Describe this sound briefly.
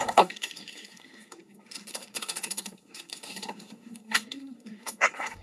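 Clicks and clinks of metal brake parts being handled and fitted onto a car's front hub: a two-piece slotted brake rotor going onto the wheel studs.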